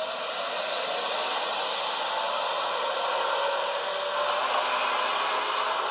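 Model train running along the track: a steady whirring rush of the motor and the wheels on the rails, growing slightly louder towards the end.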